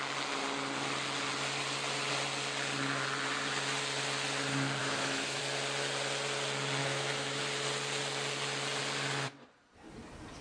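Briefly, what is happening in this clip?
Kärcher electric pressure washer running steadily: the motor-driven pump hums under the hiss of the high-pressure water spray.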